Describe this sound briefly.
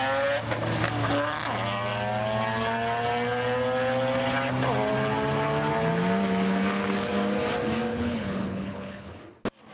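Turbocharged 13B rotary engine of a Mazda RX3 drag car at full throttle on two passes: the pitch climbs through each gear and drops back at each shift, fading as the car pulls away.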